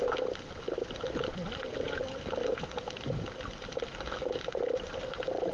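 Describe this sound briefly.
Water bubbling and sloshing in irregular gurgles, with scattered small clicks.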